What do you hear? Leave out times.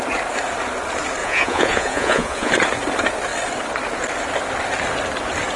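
Mountain bike ridden over a rough dirt-and-gravel track: tyres crunching and the bike rattling and clicking over bumps, with a low wind rumble on the handlebar microphone.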